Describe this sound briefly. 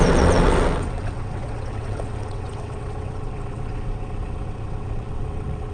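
Narrowboat engine running steadily under way, with a rushing noise of water and air over it.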